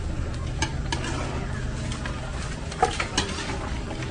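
Stirring and light clinks of utensils against a cooking pot, with a sharp knock about two and a half seconds in, over a low steady hum.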